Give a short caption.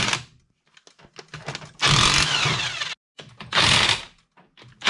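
A small corded handheld rotary power tool run in about eight short bursts, each spinning up and winding down with a falling whine.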